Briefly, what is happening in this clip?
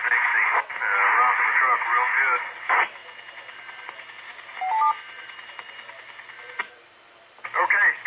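Voice traffic over a two-way radio, heard through a handheld radio's small speaker: thin, narrow-band voices in a few transmissions, with short gaps and clicks between them.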